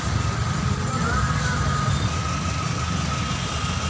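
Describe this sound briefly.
Steady traffic and engine rumble heard from a vehicle creeping along a busy city street, low and even.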